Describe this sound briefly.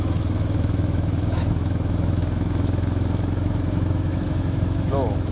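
Several motorcycle engines running steadily at road speed, with road and wind noise and voices calling out now and then.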